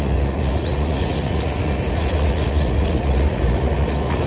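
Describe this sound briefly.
Outdoor riverside ambience.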